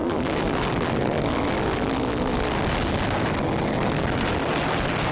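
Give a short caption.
Motocross bike engine running hard at race speed, revving up and down through the corners, loud and close from a camera mounted on its own handlebars, with wind rushing over the microphone.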